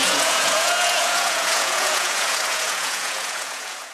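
Applause from a chamber full of parliamentary deputies, with a few voices calling out in the first seconds. It is loud at first, then slowly dies down.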